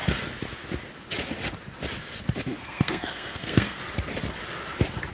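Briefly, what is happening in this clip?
Footsteps on a packed snow trail, an uneven run of short footfalls, with a loaded toboggan sliding along behind on its tow line.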